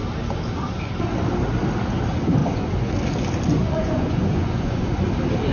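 Outdoor café ambience: a steady low rumble of distant traffic under faint, indistinct conversation.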